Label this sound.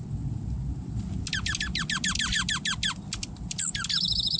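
songbird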